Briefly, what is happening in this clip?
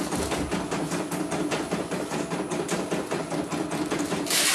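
CNY computerised embroidery machine stitching a test design: a steady, fast run of needle strokes. A few brief, louder noises break in now and then.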